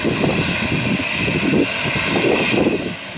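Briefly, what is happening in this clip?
Airliner's engines running loud with a steady high whine over a low rumble.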